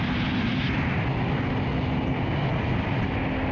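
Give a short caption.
Suzuki GSX-R1000 inline-four engine running at a steady speed under heavy wind rush, as heard from the moving bike.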